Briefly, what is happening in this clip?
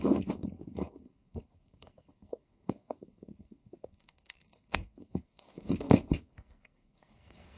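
Side cutters snipping plastic mounting nubs off the back of a replacement car emblem.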